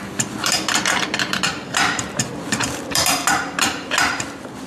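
Sharp, irregular metal taps and clicks, about three or four a second, as a hand tool works the crankshaft into a Farmertec 372 chainsaw crankcase half.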